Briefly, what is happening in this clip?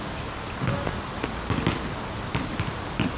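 Basketball bouncing on an outdoor hard court.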